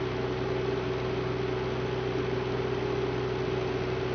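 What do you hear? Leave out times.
Summit TX25 compact tractor's diesel engine running steadily at working speed while driving a pull-type snowblower, with a constant droning tone.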